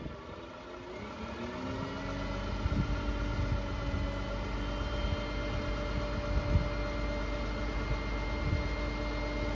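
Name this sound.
dump truck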